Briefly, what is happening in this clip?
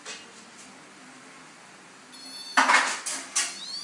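A Siamese cat and kitten scuffling on a hard floor.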